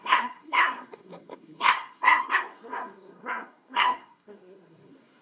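Small white puppy barking at a big yellow toy egg: about a dozen quick, high-pitched barks in a row, which stop about four seconds in.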